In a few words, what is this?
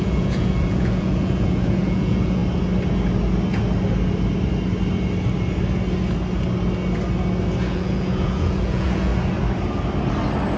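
traffic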